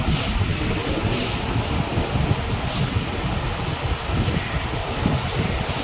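Steady low rumbling noise, fairly loud and even, with no clear tone or rhythm, like wind or handling noise on the microphone.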